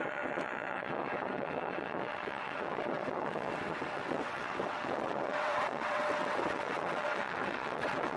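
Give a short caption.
Twin-engine widebody jet, a Boeing 787, at takeoff thrust on its takeoff roll: a steady, distant jet roar, mixed with wind on the microphone.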